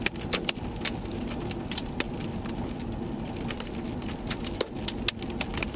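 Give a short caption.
Rain and hail hitting the roof and windshield of a moving vehicle, heard from inside the cab: many sharp taps over the rumble of the drive.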